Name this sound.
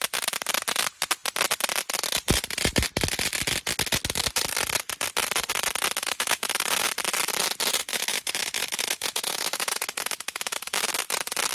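fireworks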